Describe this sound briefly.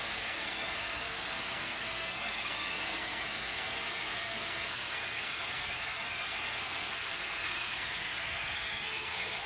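Large band sawmill running and cutting lengthwise through a teak log, a steady, even sawing noise from the blade and machine.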